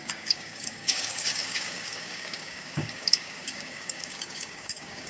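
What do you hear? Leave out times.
Cauliflower pakoras deep-frying in hot oil in a kadai: a steady sizzle full of sharp crackles and pops.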